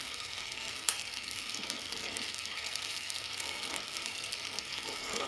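Oxy-acetylene welding torch flame hissing steadily against the steel, with one sharp click about a second in.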